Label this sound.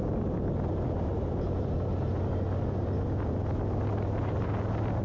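motorcycle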